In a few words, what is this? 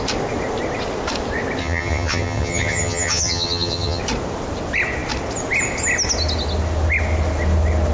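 clock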